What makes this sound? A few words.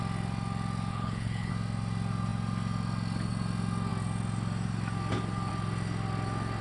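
garden tractor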